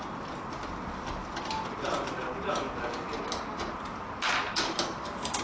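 Hand tool clicking and clinking against metal bolts on an ATV's front bumper, with a few short, louder metallic knocks about four and a half seconds in.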